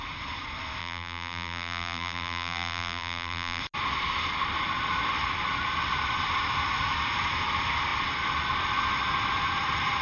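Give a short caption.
Steady rush of airflow over a hang glider-mounted camera's microphone in flight.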